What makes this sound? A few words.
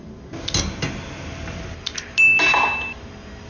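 stove igniter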